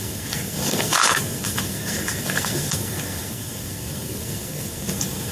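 Plastic layers of a 3x3 Rubik's cube clicking as they are turned by hand: a quick run of clacks about half a second in, scattered single clicks after, and another short run near the end.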